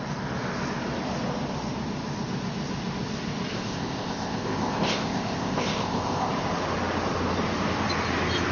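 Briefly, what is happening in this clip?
Passenger train rolling past close by, a steady rumble of wheels on the rails that slowly grows louder.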